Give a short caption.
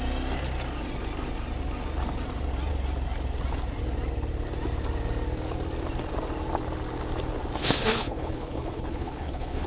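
Motorcycle engine running under way, its pitch rising and falling as the revs change, over a steady low rumble.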